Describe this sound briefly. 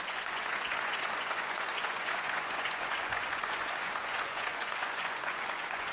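A moment of near silence.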